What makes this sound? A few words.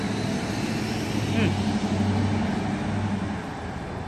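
car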